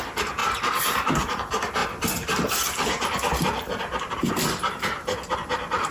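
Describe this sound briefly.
Golden retriever panting from the exertion of ball play, the panting easing off briefly a couple of times.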